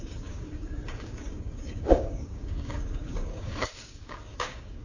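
A few short plastic clicks and knocks from a toy AK-47 rifle being handled, over a steady background hiss.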